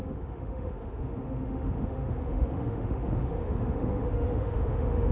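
Steady low rumble of road and engine noise inside a moving car's cabin, with a faint steady hum above it, growing a little louder toward the end.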